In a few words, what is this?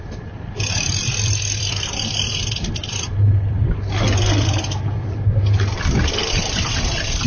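fishing reel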